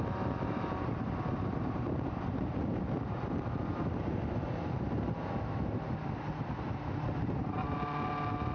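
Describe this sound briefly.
Sport motorcycle engine running at steady cruising speed, with heavy wind rush buffeting the helmet-mounted microphone.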